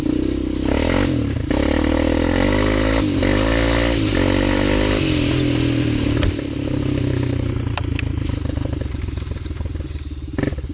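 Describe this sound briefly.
Honda 250EX sport ATV's single-cylinder four-stroke engine pulling away and accelerating through the gears, revving up, easing off and picking up again several times.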